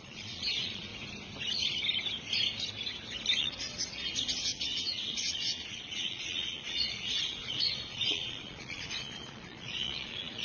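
A crowd of hagoromo budgerigars chattering and chirping all at once, a continuous dense twitter of many short overlapping calls.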